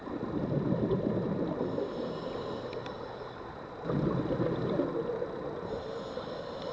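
A scuba diver's regulator exhaust bubbles heard underwater: two rumbling, gurgling exhalations, the first starting under half a second in and the second just past the middle, each lasting one to two seconds.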